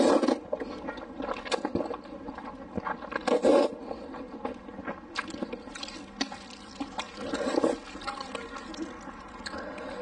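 Noodles being slurped into the mouth in three loud wet sucks, near the start, about three and a half seconds in and about seven and a half seconds in, with wet chewing and smacking in between.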